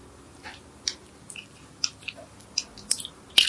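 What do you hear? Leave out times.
Slime worked by fingers: scattered sticky clicks and pops.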